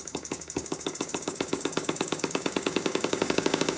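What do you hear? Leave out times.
Single-cylinder Stirlingkit model engine running on its newly fitted ignition.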